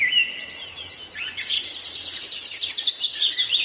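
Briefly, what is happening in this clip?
Birds chirping and singing in overlapping waves.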